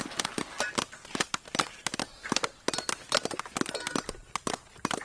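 Several knives scraping and knocking against the hard shells of wood apples as the skins are pared off: a dense, irregular run of sharp clicks and short scrapes, several a second.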